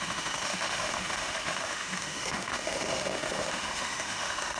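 Electric hand mixer running steadily, its beaters churning butter and brown sugar in a metal bowl, with one sharp knock about two and a half seconds in.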